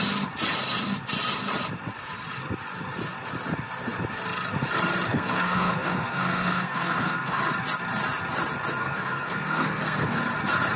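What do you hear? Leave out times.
A hand-held turning tool cutting a wooden blank spinning on a lathe: a rough scraping hiss of shavings peeling off in quick, uneven strokes.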